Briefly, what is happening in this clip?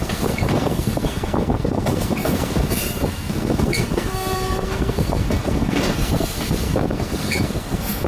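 Passenger train running, heard from an open coach door: steady rumble and wind, with the wheels clattering and clicking over the rail joints.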